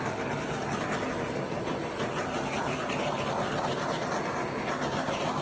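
Handheld torch burning with a steady hissing rush of flame while it is passed over wet poured acrylic paint to pop air bubbles.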